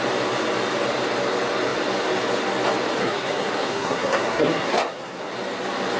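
Mirrored medicine cabinet door clicking and knocking as it is swung open, a few sharp clicks a little over four seconds in, over a steady mechanical hum in the small room.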